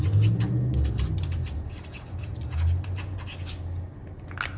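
Posca paint-marker tip scratching across black cardstock in a run of short strokes as letters are written, over a steady low hum. A couple of sharp clicks near the end.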